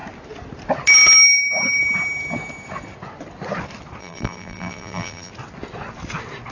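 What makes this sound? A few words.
dog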